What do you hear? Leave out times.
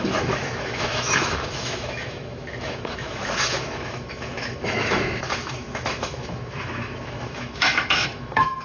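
Irregular light metallic clinks and taps of a steel transmission dipstick tube and a hand tool against the transmission case as the tube is pried and worked into its bore, coming in scattered runs over a faint steady hum.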